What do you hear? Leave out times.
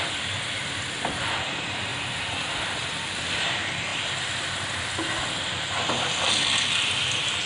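Oil sizzling steadily under an aloo paratha shallow-frying on a nonstick tawa, with a wooden spatula pressing and shifting it.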